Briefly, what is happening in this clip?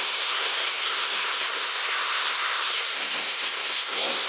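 Whole chicken sizzling in olive oil in a metal pot.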